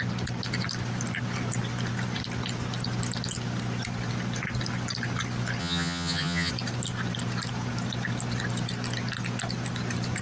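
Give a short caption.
Gray tabby cat eating wet chicken paté from a glass plate.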